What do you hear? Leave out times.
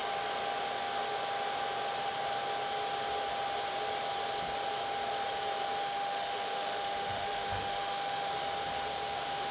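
Jet aircraft engines running steadily at low power: a constant high whine over an even rushing roar, with no change in pitch or level.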